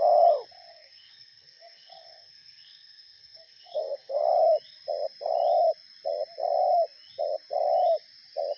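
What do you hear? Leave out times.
Spotted doves cooing.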